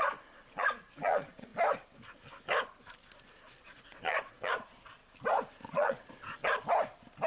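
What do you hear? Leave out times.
Pig-hunting dogs barking in quick runs at a bailed-up wild pig they are holding at bay.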